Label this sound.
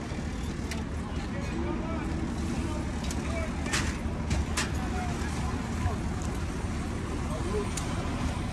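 fire truck engine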